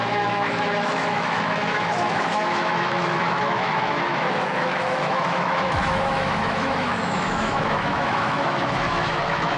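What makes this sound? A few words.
race car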